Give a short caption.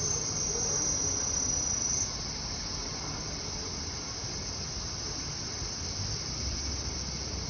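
Dense chorus of insects.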